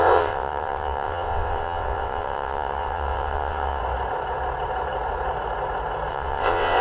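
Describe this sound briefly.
Class 150 DMU diesel engine sound from a DCC sound decoder, played through the model's small speaker during a cold start. The engines crank for a longer time before starting.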